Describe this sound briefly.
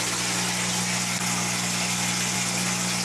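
Aquaponics system running: a water pump humming steadily under the continuous splash and trickle of circulating water.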